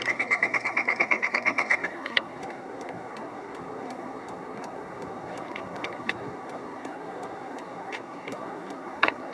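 Pileated woodpecker calling: a rapid, even series of about twenty loud notes in just over two seconds. The pitch rises slightly at the start and then holds level until the series stops.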